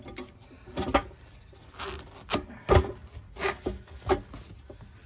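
Irregular knocks, clanks and creaks of a manual bead breaker being set on a tire and levered down against the bead.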